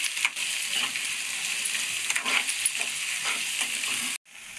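Chirraku greens and egg sizzling in a metal kadai while a spatula stirs and scrapes through them. The sound cuts off abruptly near the end.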